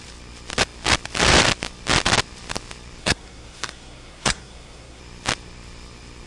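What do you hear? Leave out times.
Steady hiss of an FPV video feed's audio, broken by loud bursts of crackling and sharp clicks.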